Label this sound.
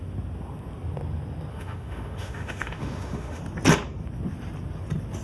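knock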